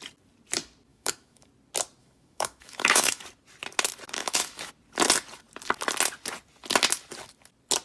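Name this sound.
slime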